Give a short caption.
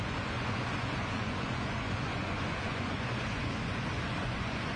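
A debris flow of mud and boulders pouring down a waterfall: a loud, steady rushing rumble, deepest in the low end, with no let-up.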